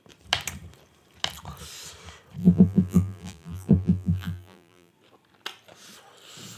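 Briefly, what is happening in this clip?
Close-miked chewing and biting of spicy chicken curry, with wet mouth clicks and smacks.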